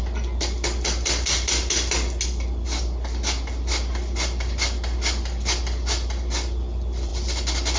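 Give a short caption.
Hand-held metal flour sifter being worked over a mixing bowl, sifting flour and cocoa powder.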